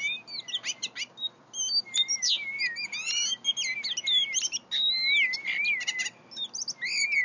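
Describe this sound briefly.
Oriental magpie-robin calling almost without pause: a wavering twitter under a rapid stream of sharp, high chirps.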